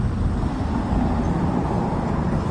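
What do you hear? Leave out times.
Street ambience.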